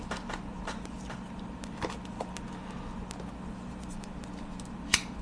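Computer running through a verbose boot: a steady low hum with scattered faint clicks, and one sharper click about five seconds in.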